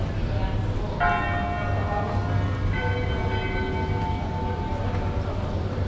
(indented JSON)
{
  "title": "Ermoúpoli, Grèce - Bells and rain",
  "date": "2012-04-18 16:00:00",
  "latitude": "37.44",
  "longitude": "24.94",
  "altitude": "27",
  "timezone": "Europe/Athens"
}